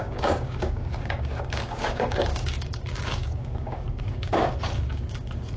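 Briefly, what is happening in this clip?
Trading-card pack wrapper and cards of a 2022 Select football mega box being handled: a run of crinkles, small clicks and card slides.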